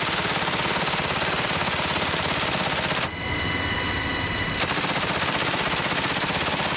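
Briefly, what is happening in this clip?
GAU-21 .50-caliber door-mounted machine gun firing in long sustained bursts from a helicopter.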